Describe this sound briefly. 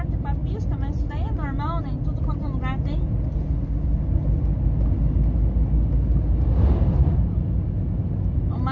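Steady low drone of a Scania 113 truck's diesel engine and road noise inside the cab at highway cruising speed. Short stretches of someone talking come and go over it.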